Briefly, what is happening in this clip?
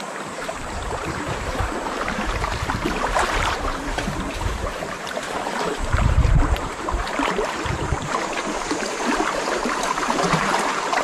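Wind buffeting the microphone over a steady wash of seawater.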